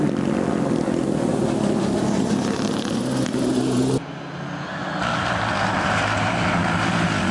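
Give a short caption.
Mitsubishi Lancer Evolution rally car's turbocharged four-cylinder engine revving hard through the gears as the car passes, its pitch climbing and dropping again at each shift. The sound jumps abruptly several times where separate passes are cut together.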